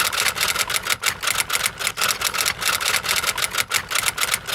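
A fast, even run of light, sharp clicks, about nine a second, that stops shortly before the end.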